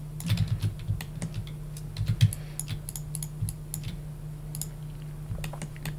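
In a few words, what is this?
computer keyboard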